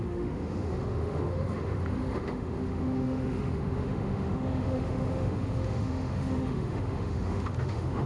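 Hitachi ZX670 hydraulic excavator's diesel engine running steadily under load as the machine digs and swings earth into a dump truck, a deep constant drone.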